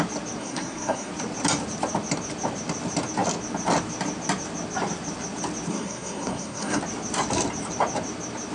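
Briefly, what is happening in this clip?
Sharp, irregular clicks and knocks of a fuel pump lock ring being fitted by hand onto the pump module at the fuel tank opening.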